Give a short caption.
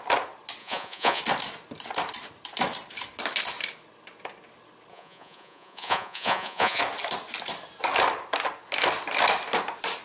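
Hard plastic dog puzzle toy clattering as a dog noses and paws its pull-out drawers. It comes in four bursts of rapid clicks and knocks, with short pauses between them.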